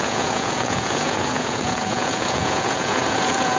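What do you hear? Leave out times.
Heavy rain falling steadily, a dense even hiss of drops on wet ground and foliage.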